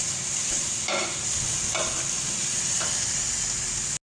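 Carrot strips sizzling as they stir-fry in a stainless steel wok, with a steady frying hiss. A metal spoon clinks against the pan about a second in and again about two seconds in, more faintly near three seconds. The sound cuts off suddenly near the end.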